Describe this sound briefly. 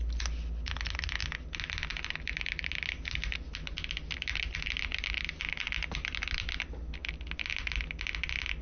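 Typing on a Wuque Mammoth20 numpad fitted with Wuque Aurora switches and GMK Lux keycaps.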